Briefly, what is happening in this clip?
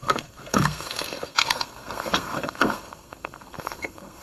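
A gloved hand sweeping and knocking packed snow off a pickup truck's driver door and window: a series of scraping swipes and sharp knocks.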